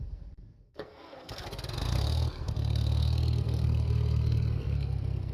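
An engine starts about a second in, with a noisy burst of cranking before it catches, then settles into a steady low idle.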